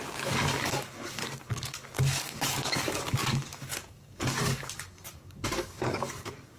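Crumpled packing paper crinkling and rustling in irregular bursts as it is pulled out of a cardboard shipping box.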